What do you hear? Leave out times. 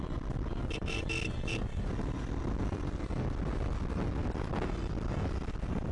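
Yamaha RX135 two-stroke motorcycle being ridden on the road, its engine running as a loud, steady rumble.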